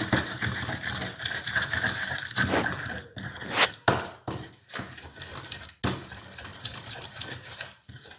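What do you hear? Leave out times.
A hand mixing and kneading a wet mash of ripe plantain and ground spices in a pan: continuous rapid, irregular squishing and rubbing strokes.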